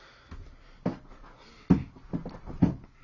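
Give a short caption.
Handling noise.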